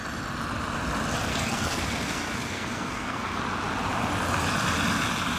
Sound effects > Vehicles
Recording of a car near a roundabout in Hervanta, Tampere, Finland. Recorded with an iPhone 14
outside, automobile, vehicle, car